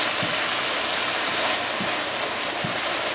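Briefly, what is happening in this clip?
Curry masala paste sizzling and bubbling in hot oil in a frying pan, a steady sizzle with a few faint pops.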